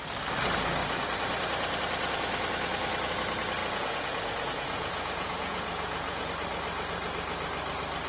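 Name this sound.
tractor engine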